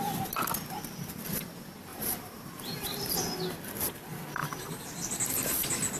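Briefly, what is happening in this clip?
Knife work on moringa drumstick pods: a string of small clicks, scrapes and snaps as the fibrous strings are peeled off and the pods are cut into pieces.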